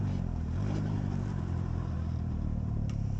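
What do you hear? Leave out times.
Off-road vehicle engine running continuously under load. Later on its pitch rises and falls several times as it revs, with scattered knocks.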